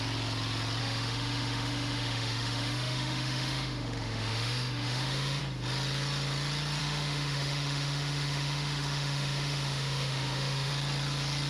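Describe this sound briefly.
Off-road vehicle engine running steadily.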